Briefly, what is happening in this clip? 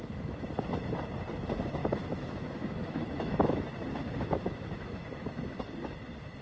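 Electric multiple-unit commuter train running past with a steady rumble, its wheels clacking over the rail joints in irregular knocks.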